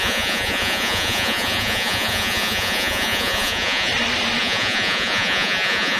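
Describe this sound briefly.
Band sawmill running steadily, its blade cutting lengthwise through a log of red hardwood.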